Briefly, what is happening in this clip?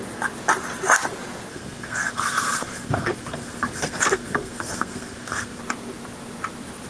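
Loaded magazine scraping and rustling as it is handled and pushed up into an AR-15's magazine well, with a few light clicks.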